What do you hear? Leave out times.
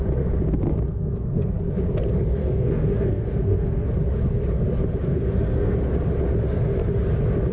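Loud, steady wind rumble on the microphone of a bike-mounted action camera, from riding at racing speed on a road bike.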